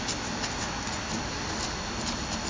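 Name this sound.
paintbrush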